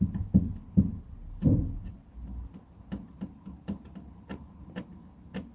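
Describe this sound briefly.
A series of sharp taps.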